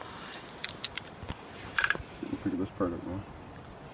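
Light clicks and knocks of a crossbow being handled, with one sharp click about two seconds in. A faint low murmur of voice follows.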